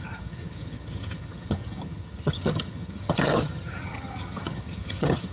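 Handling noise of a plastic toy horse being moved about: a few irregular soft knocks and rustles, the loudest about three seconds in.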